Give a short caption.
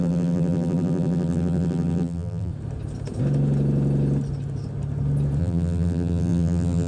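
Semi-truck diesel engine droning steadily at highway speed, heard inside the cab.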